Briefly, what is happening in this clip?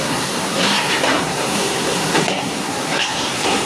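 A long metal ladle scraping and knocking against a wide kadai as mutton pieces are stirred and fried, with a steady sizzle from the frying underneath.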